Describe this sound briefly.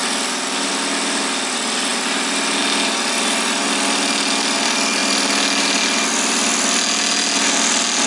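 Electric scroll saw running steadily, its thin blade moving up and down as it cuts curved lines through a wooden board.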